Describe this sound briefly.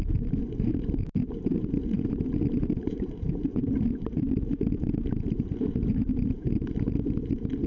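Muffled underwater rumble of moving water against a submerged camera housing, a steady low noise with almost nothing above it.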